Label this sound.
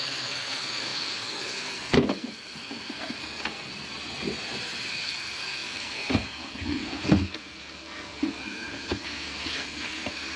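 running water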